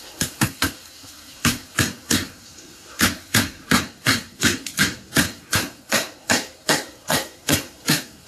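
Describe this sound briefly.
Claw hammer tapping steel sleeve anchors down through a wooden sill plate into holes drilled in a concrete slab.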